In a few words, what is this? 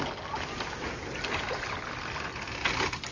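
dripping water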